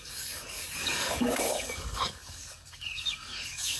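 Small birds chirping in the background. About one and a half seconds in there is a short, louder low rustle with a sharp click.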